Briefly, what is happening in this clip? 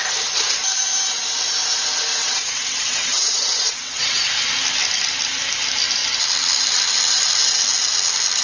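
Bandsaw running and cutting through a small plywood block.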